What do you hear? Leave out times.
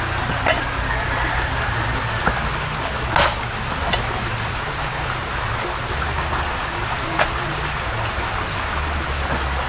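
Machete chopping thin dry branches into firewood: a dozen or so sharp, separate chops at irregular intervals.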